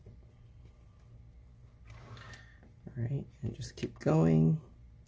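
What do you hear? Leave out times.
Scattered light clicks and ticks of a plastic laptop screen bezel being worked loose with a pry tool, the bezel held down by clips and heavy adhesive.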